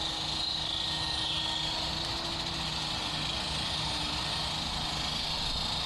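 Steady noise of interstate highway traffic, a low rumble under a broad hiss, with a faint droning tone that fades out about halfway through.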